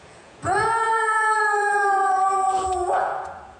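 A performer's voice holding one long, loud note, swooping up into it about half a second in and holding it for over two seconds, then breaking off into a short breathy rush.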